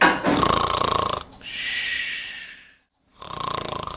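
A person voicing a snore for a sleeping character: a rasping snore in, then a long hissing breath out. After a brief pause, a second snore begins near the end.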